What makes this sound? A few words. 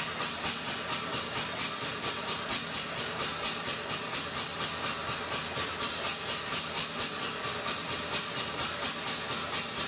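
tractor engine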